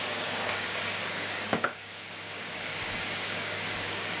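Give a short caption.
Numatic Henry 160 cylinder vacuum cleaner running.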